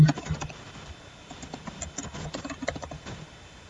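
Typing on a computer keyboard: a quick, uneven run of keystrokes that thins out shortly before the end.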